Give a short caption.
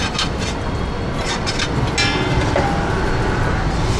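Scattered clinks and clatter of metal utensils and dishes at a street food stall, with a few short ringing tones.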